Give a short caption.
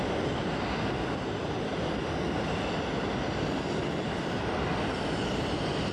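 R160 subway train accelerating out of an underground station.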